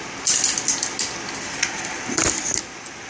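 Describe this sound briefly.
Handling noise on a workbench: scattered small clicks and metallic clinks as a bare amplifier circuit board is handled and set down.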